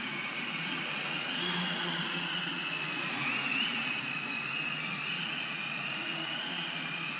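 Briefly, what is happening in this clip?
Electric motor and propeller of a Crack Yak 55 indoor foam model aeroplane: a high whine whose pitch keeps stepping up and down as the throttle is worked in flight.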